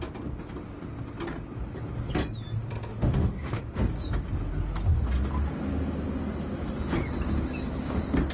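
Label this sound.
garbage truck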